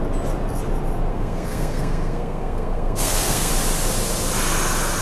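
R62A subway train standing in the station with a low steady hum, then about three seconds in a sudden loud hiss of compressed air venting from the car's air system, which keeps going.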